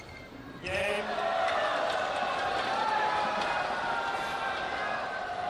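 Arena crowd jeering in disapproval as a lopsided badminton match ends: a sudden, loud outcry of many voices rises about half a second in and holds.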